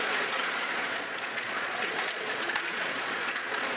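Steady dense clatter of Stiga table hockey play: rods, plastic players and puck clicking and rattling against the rink.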